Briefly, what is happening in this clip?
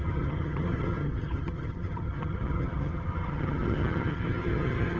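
Race-prepared Mini Cooper S's A-series four-cylinder engine running hard at high revs, heard from inside the cabin. The pitch holds or climbs.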